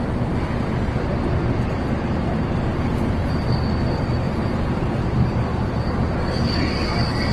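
Steady low hum of a docked cargo ship's machinery. A faint high whine comes in about three and a half seconds in and grows stronger near the end.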